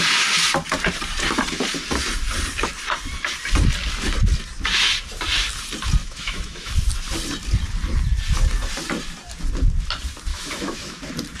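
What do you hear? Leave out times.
Long thin wooden rolling pins rolling out lavash dough on floured wooden boards: a continuous soft rubbing and scraping, with frequent light clicks and knocks of wood on wood.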